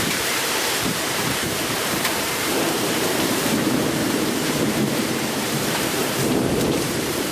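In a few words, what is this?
thunderstorm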